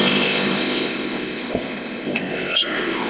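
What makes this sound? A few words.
prinia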